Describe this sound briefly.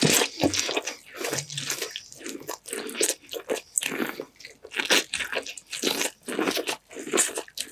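Close-miked eating: crab and shrimp shells cracking and crunching, with chewing.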